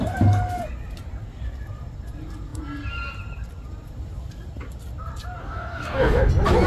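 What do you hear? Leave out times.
A rooster crowing and chickens clucking.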